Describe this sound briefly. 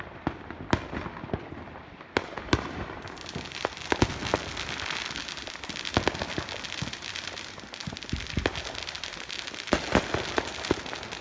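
Fireworks going off.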